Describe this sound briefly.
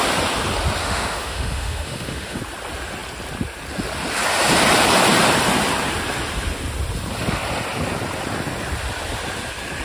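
Small sea waves breaking and washing up a pebble-and-sand beach.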